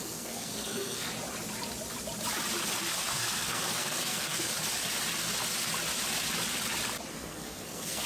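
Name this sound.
running water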